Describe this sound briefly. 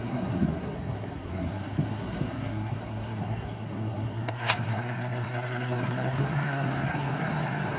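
Ramsay Rebel ski boat's engine running at speed.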